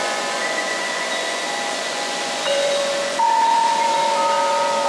Soundscapes > Other
Wind and Winchimes 103125
Condo deck recording of my windchimes being blown around from gusty winds. Sometimes crickets can be heard in the quieter parts. Audio recorded with a Zoom H6 Essential. Audio edited (for volume) in AVS Audio editor Audio further edited (for crossfades) in Sony Vegas Pro 22.0. I had to edit out MANY loud commercial jets!
wind, gusts, wind-chimes